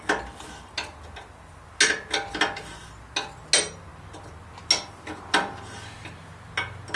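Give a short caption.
Hand ratchet and wrench working a nut on a truck's front suspension: irregular metallic clicks and clinks throughout, with a few sharper clanks of steel tools against the suspension parts.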